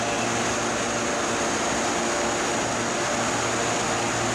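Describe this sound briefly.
A CPTM Série 8500 electric commuter train pulls into the platform and brakes to a stop, with a whine that falls in pitch as it slows. A steady low electrical hum from the trains runs underneath.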